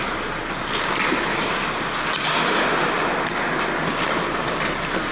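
Ice hockey skates scraping and carving on the rink ice, with three sharp clacks of sticks and puck about a second apart.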